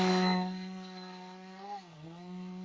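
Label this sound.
chainsaw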